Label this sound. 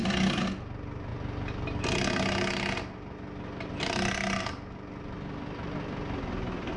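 impact wrench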